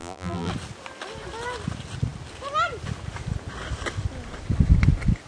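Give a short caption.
Baby macaque giving short calls.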